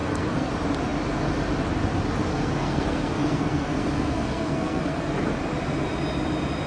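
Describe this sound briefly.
Alstom Citadis low-floor tram passing close by on street track: a steady rumble of wheels on rail and running gear.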